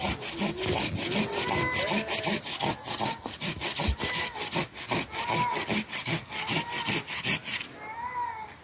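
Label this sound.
hand saw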